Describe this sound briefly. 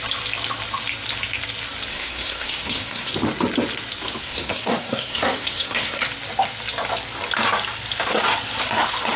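Chopped garlic and onions sizzling in hot oil in a wok, with a spatula scraping and clicking against the pan as they are stirred toward golden brown.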